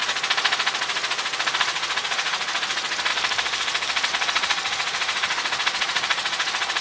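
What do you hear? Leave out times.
Rotor chop of a news helicopter heard from on board, a steady, rapid chopping.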